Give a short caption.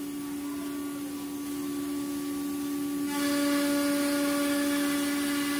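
Spindle of an ATC CNC router whining at a steady pitch.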